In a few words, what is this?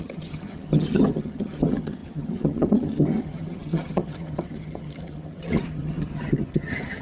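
kayak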